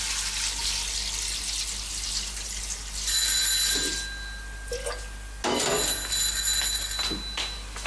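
Water hissing and splashing into a cooking pot in two spells, with a thin whistling tone over the hiss. The second spell starts with a knock about five and a half seconds in.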